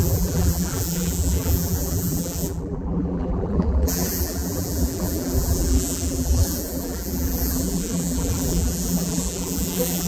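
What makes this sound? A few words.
spray gun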